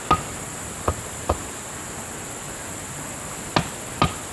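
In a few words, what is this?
chopping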